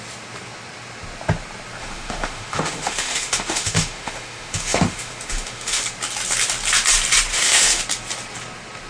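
Trading-card packaging being handled: scattered light taps and knocks of boxes and packs, then a foil pack wrapper crinkling loudly as it is pulled open about six and a half to seven and a half seconds in.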